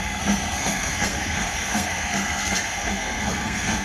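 Narrow-gauge steam tank locomotive No. 190 moving slowly away, with a steady hiss of steam and soft exhaust beats about two or three a second.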